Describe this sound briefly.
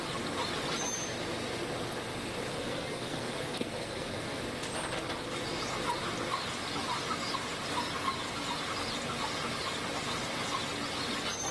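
Honing machine running with an MGB rocker arm worked on its oiled mandrel: a steady grinding hiss as the new bushing is honed out to size to fit the shaft.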